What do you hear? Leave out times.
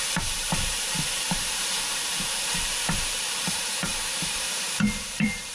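Beef sizzling as it browns in the stainless inner pot of an electric pressure cooker, a steady hiss. A spoon scrapes and taps against the pot over and over as the meat is stirred.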